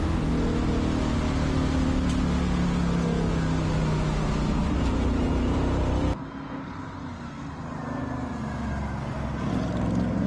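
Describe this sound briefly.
A 1981 Fox Body Mustang road-race car's engine running hard on track, heard from inside the cabin.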